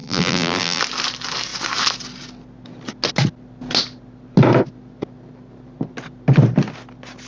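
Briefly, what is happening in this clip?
Paper rustling and crumpling in short bursts, broken up by sharp knocks and clicks.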